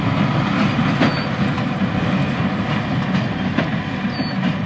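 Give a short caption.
A John Deere tractor pulling a New Holland large square baler while baling hay: the tractor engine runs steadily under the clatter of the baler.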